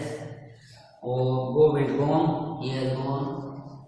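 A man's voice speaking in slow, drawn-out phrases, with a short break about a second in.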